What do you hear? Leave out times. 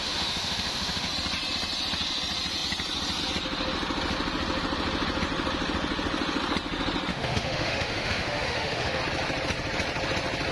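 Stationary engine steadily running a belt-driven circular saw blade, which cuts coconut-palm timber in three passes, a high saw whine rising over the engine during each cut.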